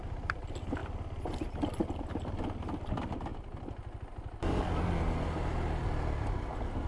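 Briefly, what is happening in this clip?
KTM 390 Adventure's single-cylinder engine running at low speed on a rough dirt track, its pitch rising and falling several times with the throttle.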